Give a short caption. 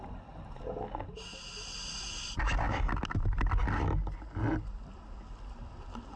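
Scuba regulator breathing heard underwater.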